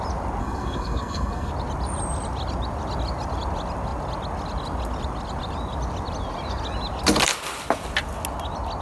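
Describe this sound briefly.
Electromagnetic coil gun firing a 5.5 mm nail at a plastic tub.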